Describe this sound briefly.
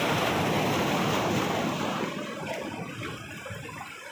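Sea waves surging against boulders.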